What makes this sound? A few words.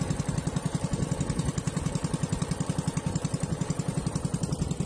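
boat engine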